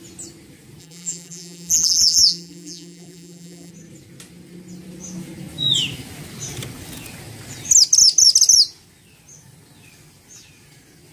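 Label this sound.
minivet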